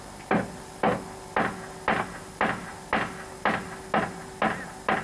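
A steady series of sharp knocks, about two a second, each with a brief ring, as of repeated hammer blows.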